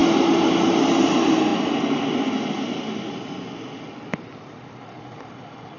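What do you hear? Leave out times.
Semi-truck diesel engine running with a steady droning hum as the tractor-trailer moves across the lot.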